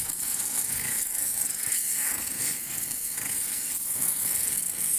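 Pressure washer jet spraying onto a tractor's metal bodywork: a steady, loud hiss of high-pressure water.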